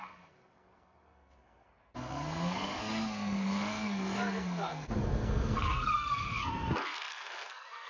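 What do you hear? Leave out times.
Ford Focus's four-cylinder engine revving hard, its pitch rising and falling again and again as the car skids and spins its tyres with tyre squeal. The sound breaks off abruptly several times between takes.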